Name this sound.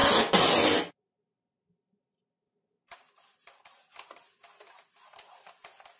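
packing tape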